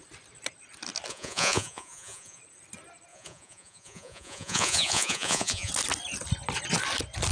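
Twigs and dry nest material rustling and crackling close to the microphone as branches around a bird's nest are handled, with a quiet stretch in the middle and denser rustling from about four and a half seconds in.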